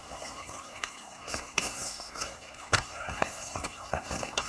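A sheet of paper folded in half being handled and pressed along its crease, rustling and crackling irregularly, with one sharper crackle about three seconds in.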